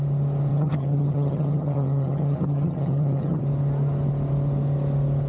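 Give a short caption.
Outboard motor of an inflatable boat running steadily at speed, a constant low drone, with the rush of wake water and wind over it.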